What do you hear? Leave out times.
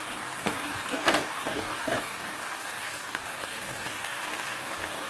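Fresh gongura (roselle) leaves sizzling steadily in a tablespoon of hot oil in a stainless steel pan as they begin to wilt.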